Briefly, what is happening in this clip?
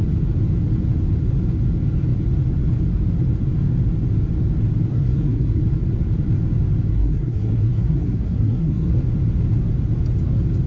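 Steady rumble inside the cabin of a Boeing 777-200ER airliner: engine and airflow noise heard from a passenger seat, with a faint steady whine above it.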